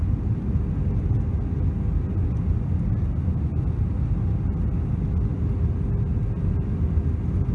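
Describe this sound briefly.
Steady low cabin rumble of a jet airliner in flight.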